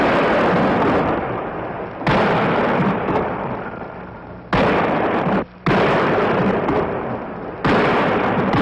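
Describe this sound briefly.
Artillery barrage: about ten heavy blasts one after another, each with a long rumbling decay.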